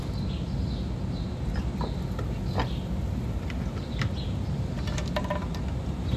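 Butter sizzling in a frying pan, a steady hiss with scattered small pops and crackles; raisins and cashews go into the hot butter near the end.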